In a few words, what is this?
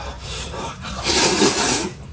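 noodle slurping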